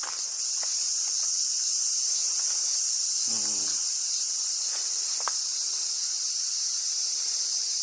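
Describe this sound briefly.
Cicadas singing in a loud, continuous chorus.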